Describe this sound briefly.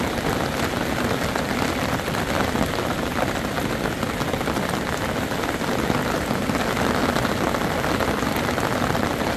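Steady rain falling, a dense even wash of many small drop impacts that holds without a break.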